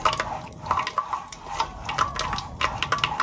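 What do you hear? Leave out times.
Silicone spatula scraping and pressing ground soybeans against the fine mesh of a stainless steel sieve, a run of soft, irregular scrapes and clicks, straining the liquid off for soy milk.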